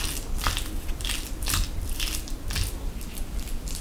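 Chopped boiled egg and mayonnaise filling, with chopped coriander, being stirred in a ceramic bowl: wet, crunchy mixing strokes, about ten in quick succession, two to three a second.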